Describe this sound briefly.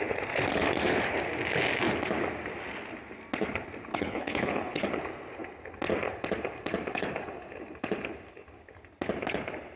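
Fireworks going off in quick succession.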